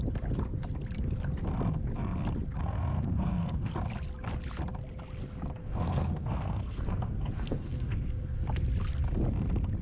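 Wind buffeting the microphone on an open kayak at sea, a heavy steady rumble, with scattered knocks and clicks of handling and a faint steady hum throughout.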